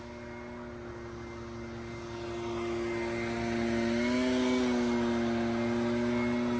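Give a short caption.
Vehicle engine running at a steady speed.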